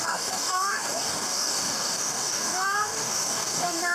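Waterfall cascading over rocks close by: a steady rush of water. Voices call out briefly over it, about a second in and again near three seconds.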